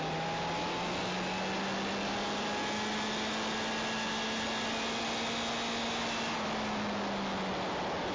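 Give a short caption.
Onboard engine note of a vehicle at speed on a race circuit, loud, under heavy wind rush on the microphone.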